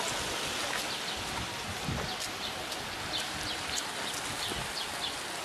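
Rain falling on wet asphalt: a steady hiss with scattered sharp drop ticks.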